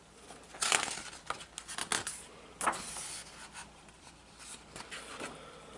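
Pages of a hardcover picture book being turned and handled: a few short papery rustles and swishes, the clearest about half a second in and again around one and a half and two and a half seconds in.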